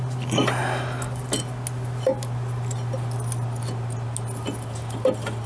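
Small metal brake parts being handled, giving scattered light clicks and clinks with two sharper clinks, one about halfway through and one near the end, over a steady low hum.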